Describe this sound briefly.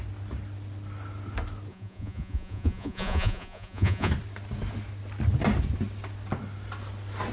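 Footsteps and knocks on the old timber deck boards of a wooden ship's narrow corridor.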